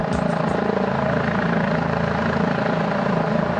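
Husaberg hard-enduro dirt bike engine running at low revs with a steady, fast chug as the bike crawls over boulders.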